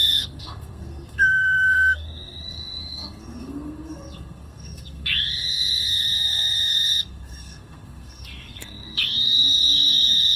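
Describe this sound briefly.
Common iora in breeding condition singing.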